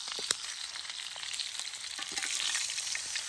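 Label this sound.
frying steak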